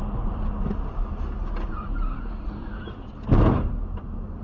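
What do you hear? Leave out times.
Car driving at highway speed, heard from inside the cabin through the dashcam: steady engine and tyre road noise.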